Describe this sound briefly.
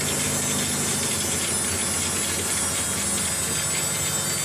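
Washing machine drum spinning down: a motor whir with a steady hum and a high whine that slowly falls in pitch, getting gradually quieter.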